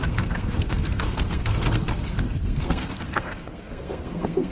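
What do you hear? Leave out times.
Wind rushing over the microphone of a mountain bike riding down a dirt trail, with the bike rattling and knocking over rough ground.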